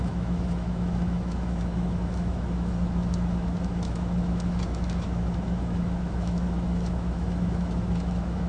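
Engine idling with a steady low hum, with a few faint, sharp clicks over it.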